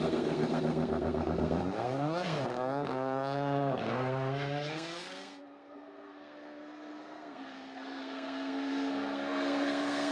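Rally car engines at speed. First a Peugeot 206 rally car passes close, its engine revving up and down several times as the driver works the throttle through the corner. Then a second rally car is heard approaching from a distance, its engine note steady and growing louder, with a drop in revs near the end.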